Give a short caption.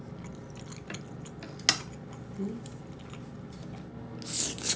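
Close-miked eating of tteokbokki: slurping up and chewing sauce-coated rice cakes.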